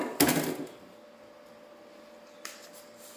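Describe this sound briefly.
Rusty debris and sheet metal being handled at a stripped truck door: two bouts of loud rattling and scraping.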